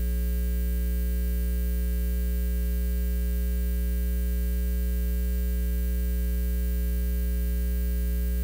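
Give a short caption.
Steady electrical mains hum, a low buzzing tone with its overtones, unchanging throughout; no other sound stands out.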